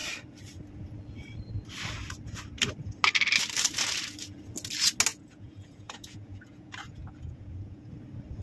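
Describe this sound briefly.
Handling noises: parchment paper rustling and a palette knife scraping as jam is scooped from a plastic tub and spread over a sponge sheet, in short scattered bursts.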